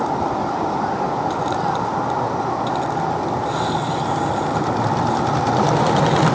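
Mamod SL4 'Princess of Wales' model steam locomotive and its coaches running on garden railway track. The steady running noise grows louder as the train approaches, with rapid clicking near the end.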